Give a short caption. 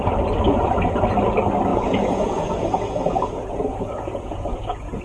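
Underwater sound in a swimming pool.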